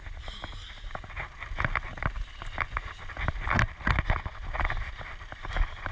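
Mountain bike ridden downhill on a dry dirt trail: tyres rumbling over the ground with a steady rattle of clicks and knocks from the bike, and a couple of heavy thumps about three and a half seconds in as it hits bumps.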